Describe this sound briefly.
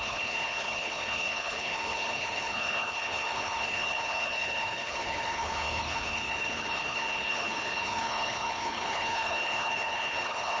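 Lab rotor-stator high-shear emulsifier homogenizer running at high speed in a beaker of white cream: a steady high-pitched motor whine that holds its pitch.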